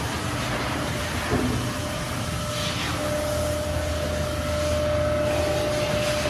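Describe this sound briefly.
Hydraulic pump unit of a 1998 Trumpf TrumaBend V170 press brake running steadily.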